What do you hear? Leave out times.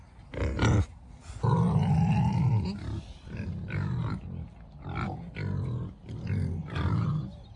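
Pigs grunting.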